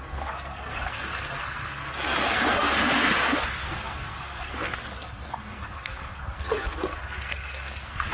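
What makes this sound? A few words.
waves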